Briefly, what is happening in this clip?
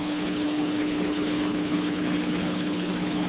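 Steady hiss with a low hum of several held tones on the open shuttle air-to-ground radio channel, with no one transmitting.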